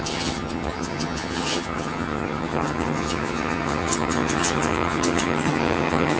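Guinea pigs munching lettuce leaves: many quick, faint crunching clicks, with one soft thump about five and a half seconds in.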